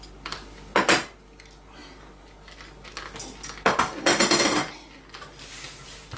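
Dishes and cutlery clinking and clattering: a short, sharp clatter about half a second in and a longer ringing rattle about three and a half seconds in, with small clicks between.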